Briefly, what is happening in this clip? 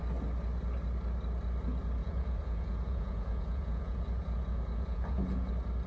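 Heavy diesel engines of a LiuGong crawler bulldozer and a dump truck running steadily while the truck raises its tipper bed.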